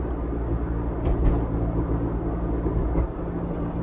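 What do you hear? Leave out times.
Car driving, a steady low drone of engine and road noise as picked up by a dashcam.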